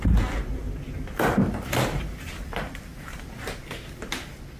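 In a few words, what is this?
footsteps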